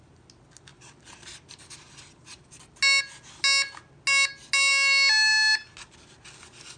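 Electric RC plane's ESC beeping through the brushless motor as the battery is connected and the plane is armed. It gives three short beeps of the same pitch, then a longer tone that steps up to a higher one.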